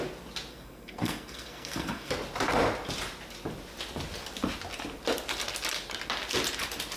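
Kitchen handling noises: a refrigerator door shuts with a thump a little under three seconds in, then short clicks and rustles of garlic packaging being handled.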